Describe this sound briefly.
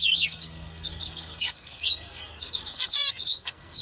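Small finches chirping and twittering rapidly, many short high calls and trills overlapping.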